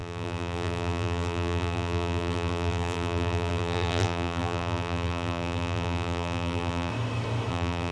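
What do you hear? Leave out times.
Steady low hum runs throughout.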